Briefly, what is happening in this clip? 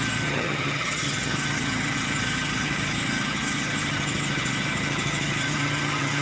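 Small 1 kVA air-cooled petrol portable generator (Pelican MLT 1000) running steadily and loudly.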